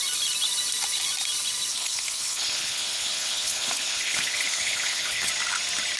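Sausage, peppers and tomato sizzling in a lidded frying pan: a steady hiss with scattered small pops.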